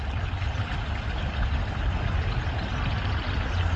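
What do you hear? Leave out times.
Water trickling steadily, with a low rumble underneath.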